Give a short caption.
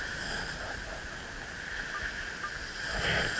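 Skis sliding slowly over packed snow: a steady hiss.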